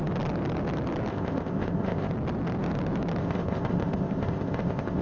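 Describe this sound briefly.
Patrol car driven flat out at over 100 mph, heard from inside: a loud, steady roar of engine, wind and road.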